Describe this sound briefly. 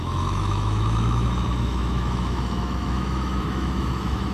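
Kubota tractor's diesel engine running under load as its front blade pushes mud and water.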